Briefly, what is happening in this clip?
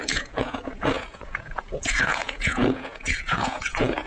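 Shaved ice being crunched and chewed in big mouthfuls, a dense run of quick, crisp crunches.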